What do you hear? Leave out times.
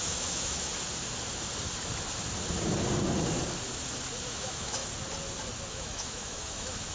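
A steady outdoor hiss like wind on the microphone.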